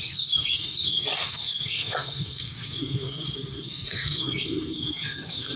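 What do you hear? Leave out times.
Steady high-pitched insect chorus of crickets trilling in wetland vegetation.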